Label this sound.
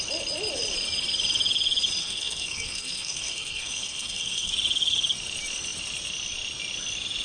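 crickets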